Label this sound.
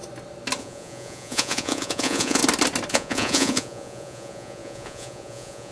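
portafilter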